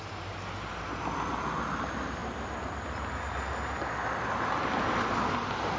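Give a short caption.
Steady low engine rumble with vehicle noise swelling and fading several times.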